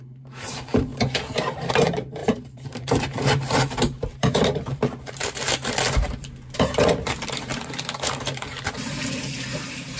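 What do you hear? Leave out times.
Food-preparation handling sounds at a kitchen counter: scattered knocks and clatter.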